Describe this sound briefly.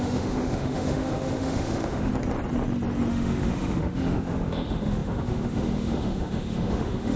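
Motorcycle engine running at speed in city traffic, with wind rushing over the microphone.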